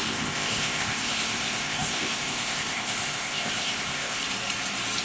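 Steady rush of running water from a bathroom tap, with a short knock right at the start.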